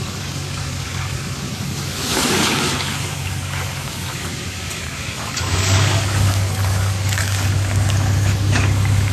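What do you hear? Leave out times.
Lexus LX450's 4.5-litre straight-six engine working at low revs as the truck crawls over granite slab.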